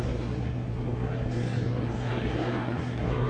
Soundscapes > Indoors
Recording of the ambiance in the Bob & Betty Beyster Building (BBB) on the University of Michigan campus. The recording was captured on the fourth floor of the building by holding the phone over the balcony.